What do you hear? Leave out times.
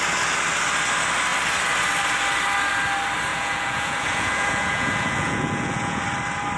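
Massey Ferguson tractor's diesel engine running steadily under load while pulling a disc harrow through dry soil.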